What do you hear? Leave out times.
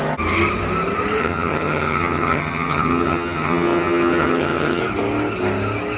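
A vehicle's engine revving up and down repeatedly while its tires squeal with a steady, wavering screech.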